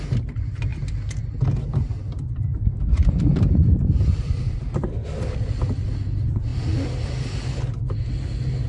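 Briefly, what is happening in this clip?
Hands working among coolant hoses and parts in a van's engine bay: scattered scrapes, clicks and knocks as a pipe is clamped off, over a steady low rumble.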